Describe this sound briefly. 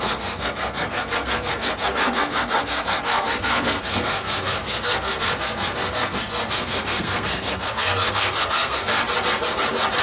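Long hand sanding block with sandpaper rubbing back and forth over body filler on a car fender, in quick, even strokes.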